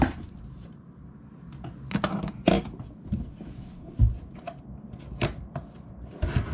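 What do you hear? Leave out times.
Cardboard shipping box being handled on a desk: knocks, scrapes and rustling as it is lifted, turned and set down.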